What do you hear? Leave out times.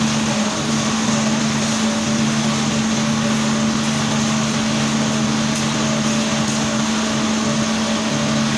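Self-loading concrete mixer's engine running at a steady, constant drone while its drum turns and discharges concrete down the chute.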